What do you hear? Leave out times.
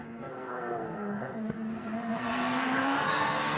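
Rally car engines revving hard on a tarmac stage, the note climbing through each gear and dropping at shifts and lifts, as one car after another goes by. Tyre noise can be heard along with the engines.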